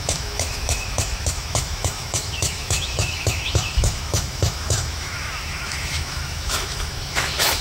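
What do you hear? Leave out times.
A tent stake being pounded into the ground with a mallet.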